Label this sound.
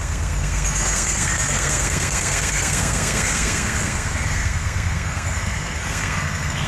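engine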